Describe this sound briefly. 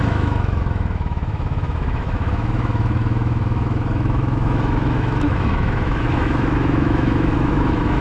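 Royal Enfield Bullet motorcycle's single-cylinder engine running steadily while being ridden, its pitch rising and falling slightly as the engine speed changes.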